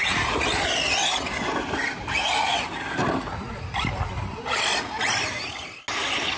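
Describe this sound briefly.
Electric radio-controlled cars running on a dirt track: high-pitched motor whine and tyre noise that swell and fade as the cars accelerate, slow and pass.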